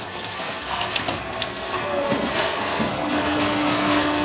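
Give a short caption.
Electric motor stator cutting machine running as its blade presses down through a stator's copper windings: a continuous mechanical noise with scattered clicks and clanks.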